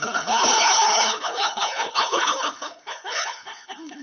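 A group of people laughing loudly, loudest in the first second and a half, then in shorter broken bursts.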